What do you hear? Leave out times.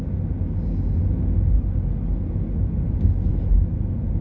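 Steady low rumble of a car's engine and tyres heard from inside the cabin while driving along the road, with a faint steady hum and a few small clicks.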